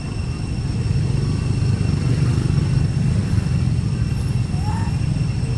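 Steady low outdoor rumble with faint, steady high-pitched tones above it, and a couple of brief rising chirps about four and a half seconds in.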